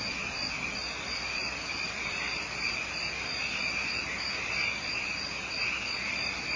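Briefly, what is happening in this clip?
Crickets chirping in a steady, even trill over a constant hiss.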